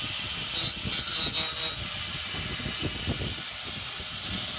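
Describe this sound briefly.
Angle grinder with a thin cut-off disc cutting through the steel engine mount on a car's chassis, a loud, harsh grinding.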